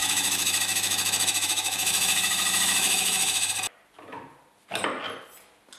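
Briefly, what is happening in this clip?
Homemade wood lathe's electric motor running steadily while a file is held against the spinning wheel to true it to an even diameter.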